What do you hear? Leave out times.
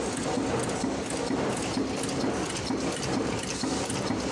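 Taiwan-made nut former (cold-forging nut-making machine) running steadily: a fast, even clatter over a steady hum.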